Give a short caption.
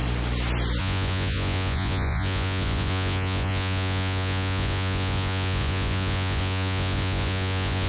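Steady static hiss with a low electrical hum. The hum is a stack of tones on about 50 Hz that does not change, the kind of mains hum a recording picks up. No cooking sounds stand out above the noise.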